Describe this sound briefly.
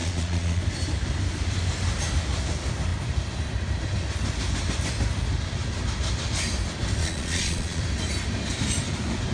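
Freight train cars rolling past close by: a steady low rumble with wheels clattering over the rail joints, and a few brief high-pitched screeches from the wheels.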